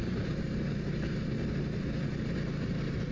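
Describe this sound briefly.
A 400 cc motorcycle engine running steadily while the bike cruises, a constant low hum that holds one pitch with no revving.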